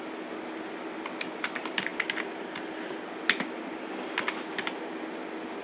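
Computer keyboard being typed on: short runs of quick key clicks with brief pauses between words, over a steady low hum.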